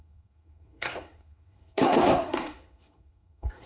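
Plastic wiring connectors and harness clips on a scooter engine being worked loose by hand: a sharp click about a second in, then a louder clatter of clicks lasting under a second.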